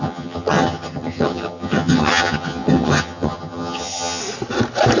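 Plastic pieces and packaging of a children's science lab set being handled and unpacked with both hands: a string of light clicks and knocks, with a brief rustle about four seconds in.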